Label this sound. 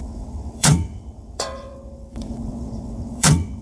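air rifle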